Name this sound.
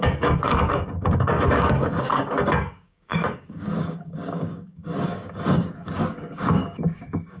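lathe parts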